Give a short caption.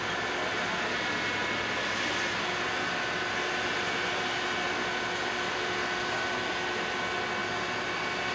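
Asphalt paver's diesel engine running steadily while laying blacktop: a constant engine drone with a few steady whining tones over it.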